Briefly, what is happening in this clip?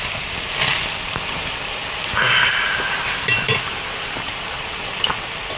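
Batter-coated potato fritters sizzling steadily as they deep-fry in oil in an iron kadai, with a few short clinks of a metal slotted skimmer against the pan.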